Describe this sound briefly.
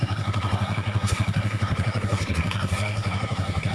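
Motorcycle engine idling steadily just after being started, a fast, even low pulse.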